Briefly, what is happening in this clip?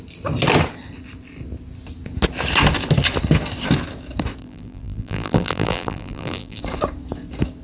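Wire cage rattling and knocking, with scrabbling, as a black-tailed prairie dog in a harness climbs on its bars.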